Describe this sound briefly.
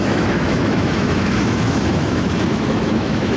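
Double-stack intermodal train's well cars passing fast: a steady, loud rumble of steel wheels on the rails that goes on without a break.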